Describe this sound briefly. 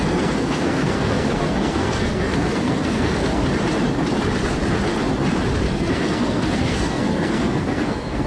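Freight train cars rolling past at close range, a steady loud rumble and clatter of wheels on the rails.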